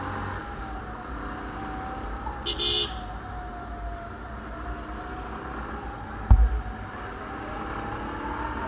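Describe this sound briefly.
Motorcycle engine running on the move.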